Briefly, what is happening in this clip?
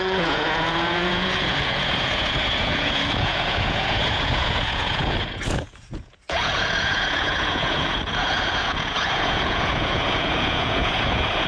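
Radio-controlled car's motor running hard.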